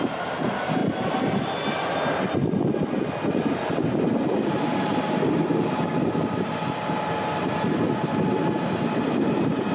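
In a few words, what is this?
train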